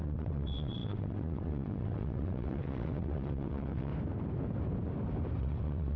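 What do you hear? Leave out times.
Wind rushing over the microphone of a moving two-wheeler, mixed with its running and road noise, steady throughout.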